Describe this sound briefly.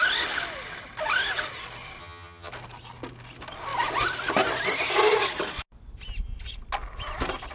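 Traxxas Stampede 4x4 VXL's brushless electric motor and drivetrain whining in short throttle bursts, the pitch rising and falling as the RC truck revs.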